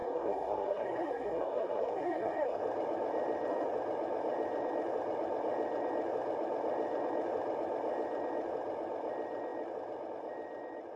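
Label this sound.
reversing alarm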